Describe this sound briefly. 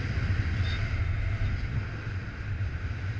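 Wind rushing over the microphone of a camera on a paraglider in soaring flight.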